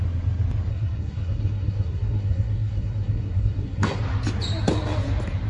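Steady low hum of the air-supported tennis dome's blowers. Near the end, a tennis ball is struck twice about a second apart, followed by a short high squeak.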